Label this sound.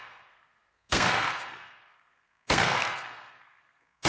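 rifle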